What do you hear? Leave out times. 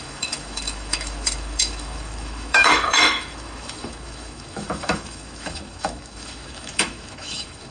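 Wooden spoon stirring hot minced lamb and onions with parsley in a stainless steel pot.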